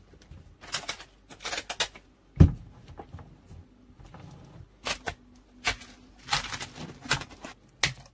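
Hands peeling and ripping the plastic wrap and tape off lithium polymer (LiPo) battery packs, in irregular crinkling, tearing bursts, with a couple of knocks on the bench, the sharpest about two and a half seconds in.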